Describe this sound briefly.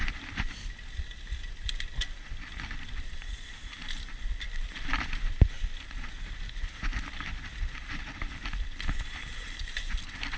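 Mountain bike riding along a dirt trail: a steady low rumble from the tyres and ride, with irregular sharp knocks and rattles as the bike goes over bumps.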